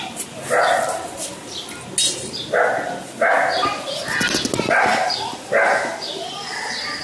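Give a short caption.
Indistinct voices in the background.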